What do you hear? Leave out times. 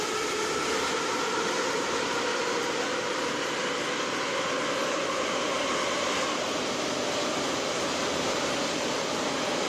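Inside an Ezh3 (Em-508T) Moscow metro car on the move: loud running noise of the wheels on the track.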